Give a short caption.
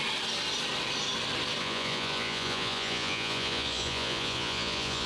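Steady, loud hissing rush inside a dark ride's mock subway car, even throughout with no distinct knocks or voices.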